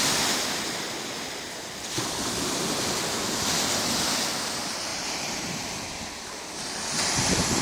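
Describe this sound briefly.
Small sea waves breaking and washing up over a sandy beach at the water's edge.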